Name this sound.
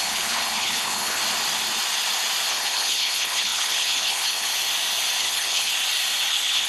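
butane canister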